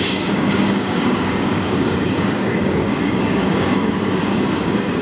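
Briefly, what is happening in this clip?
Double-stack intermodal freight cars rolling past close by: a steady, loud rumble and rattle of steel wheels on the rails, with clicks and clatter from the wheels and couplings.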